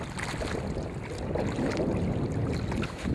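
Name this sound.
water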